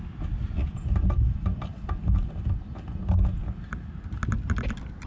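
Wires being handled and pushed into a car amplifier's terminal block: scattered small clicks and rustling, with a quick run of clicks about four seconds in.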